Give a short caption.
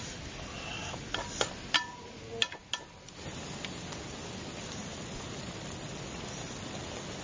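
Chicken feet frying in a blackened pot, a steady sizzle, with a wooden spoon knocking and scraping against the pot in two spells of stirring.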